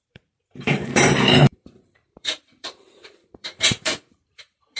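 Plumber's tools and fittings at a water heater's pipe connections: a loud harsh noise lasting just under a second about a second in, then a string of light clinks and knocks, about a dozen.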